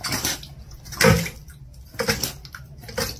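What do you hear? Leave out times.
Dog splashing with its muzzle in a stainless-steel water bowl.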